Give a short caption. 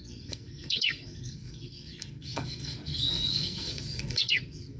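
Bar-winged prinia singing.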